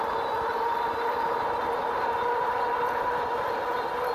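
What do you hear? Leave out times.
2018 RadRover electric fat-tire bike cruising at about 25 mph: a steady two-note whine that rises slightly in pitch, over wind rushing on the microphone.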